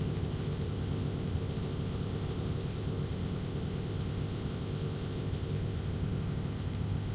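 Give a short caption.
Helicopter in flight heard from inside the cabin: a loud, steady drone of engine and rotor that does not change.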